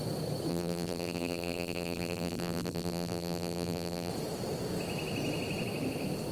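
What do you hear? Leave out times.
Woodland ambience: a steady high-pitched drone and a low, even rush.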